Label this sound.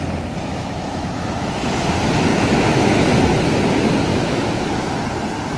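ocean waves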